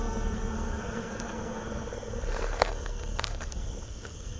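Outdoor ambience: a steady low rumble with a fast, fine buzzing in the first half and a few sharp clicks about two and a half seconds in.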